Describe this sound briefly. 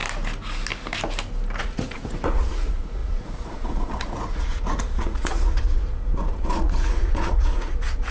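Paper dress pattern being worked by hand: scissors cutting paper, with rustling and scraping of the pattern sheets and many small clicks and taps.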